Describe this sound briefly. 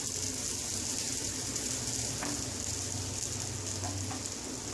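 Dosa batter sizzling in freshly added oil on a hot frying pan.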